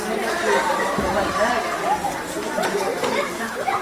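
Many voices talking over one another in a large hall, an unbroken background chatter of workers, with a few light clicks in the second half.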